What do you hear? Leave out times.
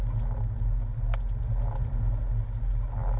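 Steady low rumble of a Porsche 997 on the move, heard from inside the cabin: its flat-six engine and the tyres on a wet road.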